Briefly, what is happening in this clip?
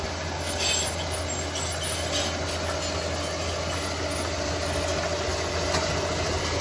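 Liebherr PR 746 crawler dozer's diesel engine running steadily under load as it pushes earth with its blade, with the clank and squeal of its steel tracks, growing gradually louder as it nears.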